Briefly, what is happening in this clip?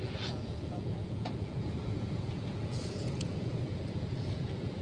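Cabin noise of a Boeing 787-8 Dreamliner climbing after takeoff: a steady low rumble of engines and rushing air that eases off gradually.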